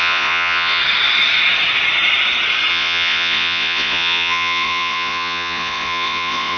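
Märklin HO model train running on metal track: a steady rushing hiss of wheels and motor. About halfway through, a steady high tone comes in, steps up slightly in pitch, holds for about two and a half seconds, then cuts off.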